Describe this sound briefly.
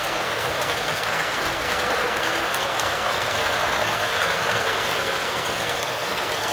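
Model trains running steadily around the layout: a continuous rolling rattle of metal wheels on the track.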